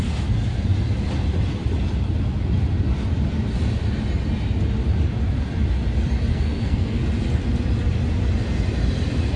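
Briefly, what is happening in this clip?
A train rolling past on the main line.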